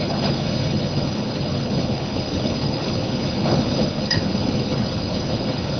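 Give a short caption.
Ceramic sauce cup and spoon on tableware.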